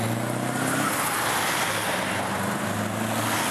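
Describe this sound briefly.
Scania R500 truck's V8 diesel engine pulling away from a standstill at a traffic light. Its note climbs and drops back several times as it shifts up through the gears.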